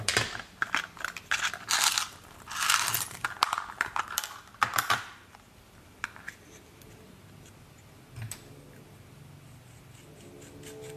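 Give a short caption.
Plastic packaging crinkling and tearing in bursts of crackly noise as small plastic toy containers are handled and opened.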